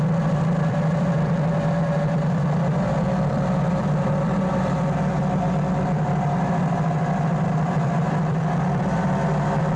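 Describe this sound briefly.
Mobile engine-driven rice huller running steadily while milling rice: a continuous, even machine drone.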